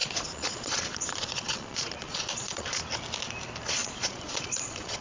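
Hand shears cutting through a cured fiberglass laminate of chopped-strand mat and cloth: a run of irregular sharp snaps and crackles as the blades bite through the glass fibres.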